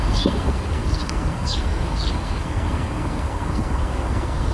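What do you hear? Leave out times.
Small birds chirping in short, scattered calls over a low, steady rumble.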